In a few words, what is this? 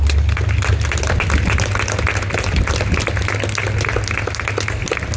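audience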